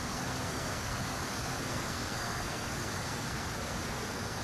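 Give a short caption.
A motorized watercraft's engine running steadily at speed under a heavy rush of wind and water noise.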